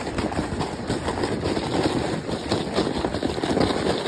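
Inflatable snow tube sliding over packed snow: a continuous rough rushing and scraping with many small crunches.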